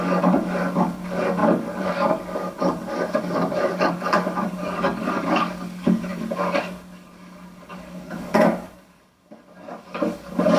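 Scissors cutting through a large sheet of paper: a quick, irregular run of crisp snips and paper rustle that breaks off about six and a half seconds in, followed by a few separate rustles as the paper is handled. A steady low hum runs underneath.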